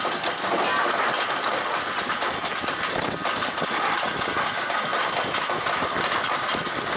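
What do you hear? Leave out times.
Steady rushing noise with a dense, rapid ticking rattle running through it, from a sailing yacht under way.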